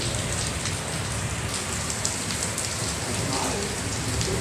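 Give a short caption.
Steady rain falling, with many individual drops ticking sharply among the even hiss of the downpour.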